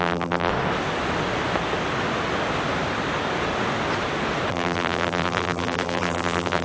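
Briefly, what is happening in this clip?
River water rushing steadily, a constant loud hiss of flowing water.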